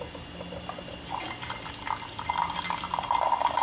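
Brewed tea pouring from a porcelain gaiwan into a glass pitcher: a thin stream splashing and trickling, faint at first and louder after about two seconds.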